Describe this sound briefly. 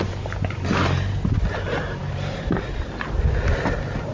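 Irregular footsteps, scuffs and a few sharp knocks of a person climbing steep steps.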